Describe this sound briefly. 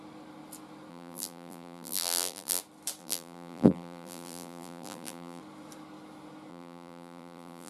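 Masking tape being peeled off the roll in short crackling bursts and laid on a wooden board, with hands rubbing it flat and light knocks on the wood, over a steady low hum.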